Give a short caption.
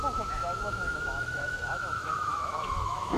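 A siren wailing in the distance.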